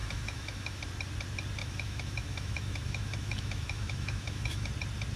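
Ford 7.3-litre 'Godzilla' gasoline V8 idling steadily after a rev. Over it comes a rapid, perfectly even, high-pitched ticking, about six ticks a second.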